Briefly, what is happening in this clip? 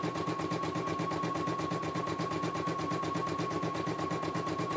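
CNY E900 portable computerized embroidery machine stitching a test design at speed: a fast, even needle clatter over a steady high whine, running smoothly without a break.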